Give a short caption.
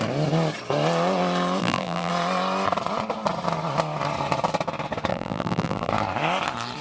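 Lancia Delta HF Integrale rally car's turbocharged four-cylinder engine revving hard under full throttle during a hill-climb run, its pitch climbing and dropping again and again as it goes through the gears and lifts for corners, with tyres squealing in the slides.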